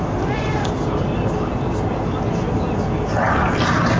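English bulldog vocalizing while it wriggles on its back: a faint short squeal about half a second in, then a loud, rough burst of sound near the end as it starts to roll.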